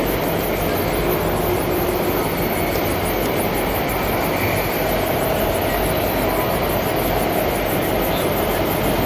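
Steady din of a busy exhibition hall. Under it, a radio-controlled scale wheel loader drives and works its hydraulics, with a faint electric motor and pump whine that comes and goes in the middle.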